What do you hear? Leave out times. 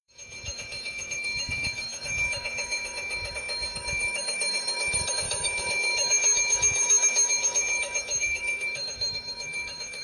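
Electric railway warning bell ringing rapidly and without a break, warning of an approaching train.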